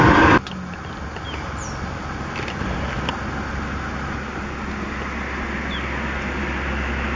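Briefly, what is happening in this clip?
Rushing sound of a motor vehicle approaching, growing steadily louder.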